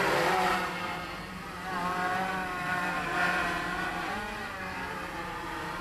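Quadcopter on 3S with 10x4.5 propellers, its motors and props whining in flight. The pitch rises and falls as the throttle changes, with a sharp surge at the start and further surges about two and three and a half seconds in.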